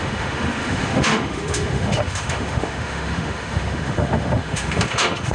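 Small crawler dozer's engine running steadily as it moves onto the trailer's steel ramps, with several sharp clanks from the tracks and ramps, one about a second in and a quick cluster near the end.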